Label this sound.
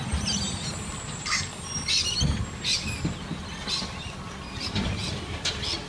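bird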